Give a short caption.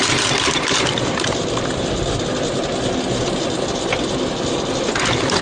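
Shoe-repair trimming machine running with a fast, even clatter as the welt and midsole edge of a work boot are trimmed narrower.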